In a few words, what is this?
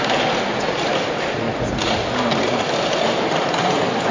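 chess pieces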